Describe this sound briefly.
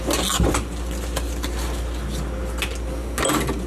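Small metal parts and an Allen key clinking and clattering as they are handled and set down on a workbench.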